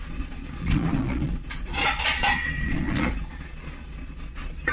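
Stainless steel kitchenware clinking against a steel kadai: a few sharp metal knocks about two seconds in, one ringing briefly, and another near the end.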